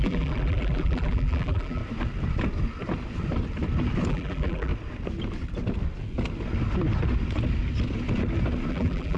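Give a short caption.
Mountain bike riding a rocky singletrack trail: tyres crunching over stones, with frequent rattles and knocks from the bike over bumps and a steady rumble of wind on the microphone.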